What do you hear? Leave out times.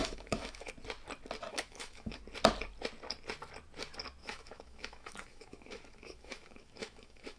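Close-miked eating: a person biting into and chewing crunchy food, with many short crisp crunches.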